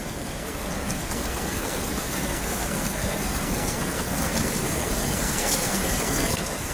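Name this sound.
rain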